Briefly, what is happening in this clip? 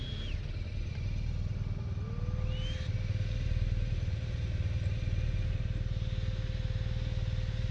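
Motorcycle engine running at low revs as the bike creeps along at walking pace, a steady low rumble.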